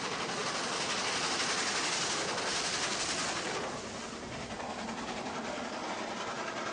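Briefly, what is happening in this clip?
Two four-cylinder GWR steam locomotives, 6024 King Edward I and 5029 Nunney Castle, passing close below with a heavy train.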